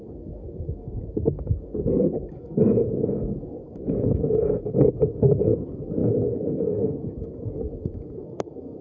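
Muffled low rumbling and irregular bumps picked up by an underwater camera beneath the ice, louder in bursts between about one and a half and six and a half seconds in.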